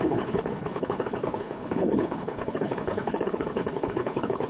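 Fresh Breeze Monster paramotor's two-stroke engine idling: a rapid, even ticking of firing pulses, running with its freshly repaired exhaust silencer.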